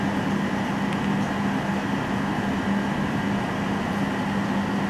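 Steady mechanical hum with a low drone and an even hiss, unchanging throughout.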